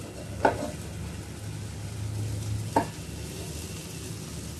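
Spiced peas sizzling faintly in a frying pan as a wooden spatula stirs them, with two sharp knocks of the lid and spatula against the pan, about half a second and three seconds in. The peas are cooking down on low heat until all the water has dried off.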